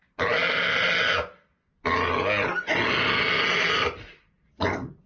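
Pig screeching while restrained for hoof trimming: a string of loud, shrill screams of a second or two each with short gaps between, the last one brief.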